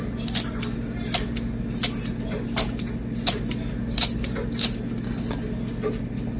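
Kitchen scissors snipping a spring onion into pieces, one crisp snip about every three quarters of a second, stopping about four and a half seconds in.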